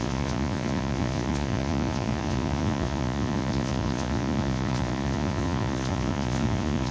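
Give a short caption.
A steady low hum with faint, scattered crackles from rice and Chinese sausage sizzling in a clay pot on the stove.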